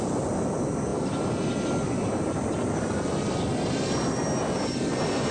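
The electric motor and small propeller of a homemade foam RC airplane running in flight: a thin, steady whine over a rushing noise.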